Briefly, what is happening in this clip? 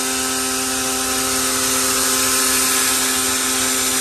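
Kapicon KP 40 pressure washer running, its motor and pump giving a steady hum under the hiss of a fine water spray striking the tractor.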